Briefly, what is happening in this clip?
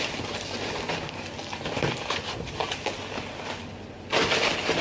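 Bubble wrap and a cardboard box being handled while bubble-wrapped plates are unpacked: plastic crinkling and rustling in irregular bursts, with occasional short knocks.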